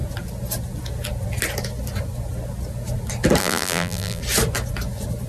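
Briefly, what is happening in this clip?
Tarot cards being handled.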